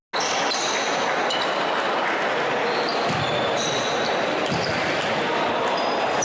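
Table tennis rally: the celluloid ball clicking off bats and table over the steady din of a busy hall with many matches, and short high squeaks of shoes on the wooden floor. The sound cuts out for an instant just after the start.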